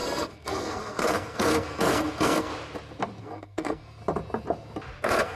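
Cordless impact tool driving a socket in short bursts, running the M6 bolts and nylock nuts of a heater bracket down tight: a quick run of bursts, some smaller clicks, then two more bursts near the end.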